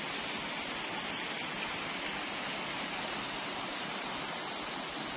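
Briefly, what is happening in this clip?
Two-tier mountain waterfall: water pouring steadily over rock in an even, unbroken rush.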